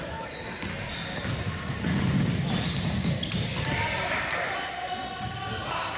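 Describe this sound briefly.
Basketball game in a gymnasium: the ball bouncing on the hardwood court again and again amid the shouts of players and spectators, all echoing in the large hall.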